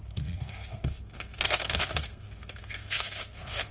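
A paper sachet of baking powder being torn open and crinkled, in two rustling bursts, the louder about one and a half seconds in and another about three seconds in.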